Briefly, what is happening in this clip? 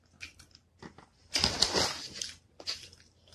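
Close-up mouth sounds of chewing fried chicken wings.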